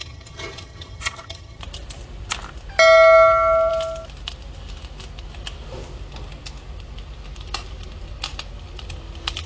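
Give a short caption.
Irregular crackling clicks from a stone dolsot bowl of bibimbap heating on the stove, the rice crisping against the hot stone.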